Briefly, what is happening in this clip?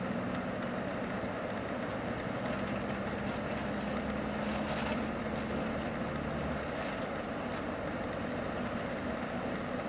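Mercedes-Benz O-500RSDD double-decker coach cruising on the highway, heard from inside: a steady engine hum with tyre and road noise.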